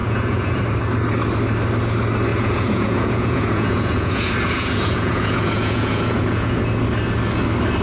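BNSF diesel-electric freight locomotives running as a slow train approaches a grade crossing, giving a steady low engine drone. Two short hisses come about four and a half seconds in.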